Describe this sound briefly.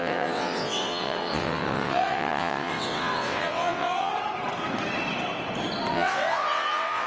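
Live game sound of a basketball game in a large gym: voices of players and spectators calling out and echoing, with a basketball bouncing on the hardwood floor.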